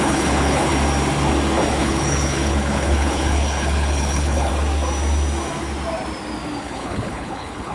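Diesel engines of a two-car KiHa 47 railcar train running under power as it pulls away, a loud steady low drone that drops off about five and a half seconds in, leaving fainter running noise with some rattling.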